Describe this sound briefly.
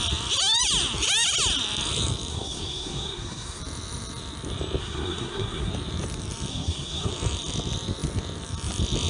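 Two-stroke gas chainsaw idling and revving up in several bursts while cutting cherry branches, its pitch rising and falling with each throttle burst.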